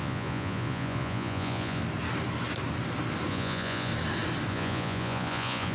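Hands pressing and smoothing a self-adhesive foam deck mat down onto a plastic kayak deck: faint soft rubbing, with one small click about two and a half seconds in, over a steady background hum.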